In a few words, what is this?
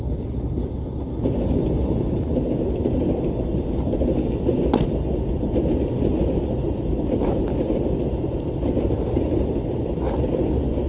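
rumble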